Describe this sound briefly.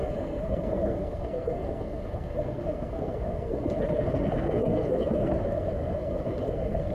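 Scuba diver's regulator breathing recorded underwater.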